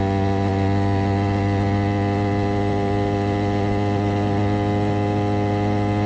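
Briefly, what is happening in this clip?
Stihl MS460 chainsaw engine, a two-stroke, driving a motorized bicycle at steady cruising throttle with its two-stroke brap.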